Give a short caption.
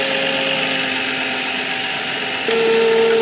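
2005 Nissan Maxima's 3.5-litre V6 idling with the hood open and a steady whine over it, which the owner takes for a failing alternator.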